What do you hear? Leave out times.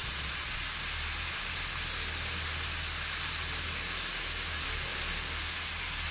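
Pork-stuffed squid shallow-frying in hot oil in a pan: a steady, dense sizzle of bubbling oil as the pieces cook toward golden.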